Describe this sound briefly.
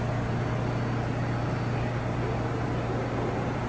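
New York City subway train standing in a station with its doors open, giving off a steady low hum. A few knocks and clunks sound over it.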